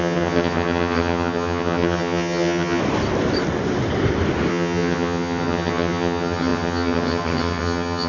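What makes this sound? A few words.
ocean waves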